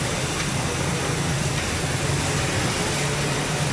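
A pathora deep-frying in a wok of hot oil, sizzling steadily over a steady low rumble.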